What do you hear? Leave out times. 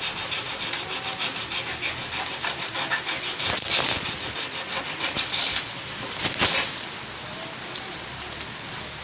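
Metal file rasping back and forth along the steel blade of a multitool knife in repeated strokes, sharpening a blunt edge.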